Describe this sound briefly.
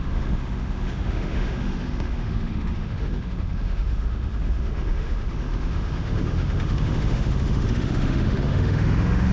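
City street traffic: motor vehicle engines running close by.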